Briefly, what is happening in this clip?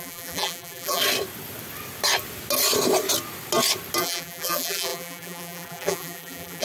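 Metal spatula scraping and tossing chowmein noodles in a large kadai.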